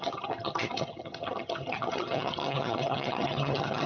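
Thick chickpea curry gravy simmering in a pan, a steady patter of small irregular bubbling pops that grows a little louder.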